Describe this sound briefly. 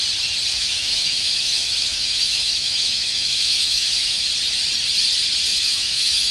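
Massed calling of a huge flock of migratory waterbirds, thousands of voices merging into a continuous high-pitched hiss-like chorus that grows slightly louder as more birds take to the air.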